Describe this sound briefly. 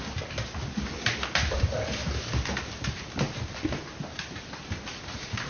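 Four-week-old puppies' paws and claws tapping and clicking on a hard floor as they walk about.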